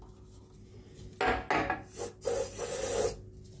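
Two short sharp sounds about one and a half seconds in, then an aerosol can of WD-40-type spray hissing for about a second.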